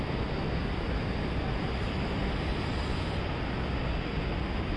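Steady city street noise: an even roar of traffic, with no single sound standing out.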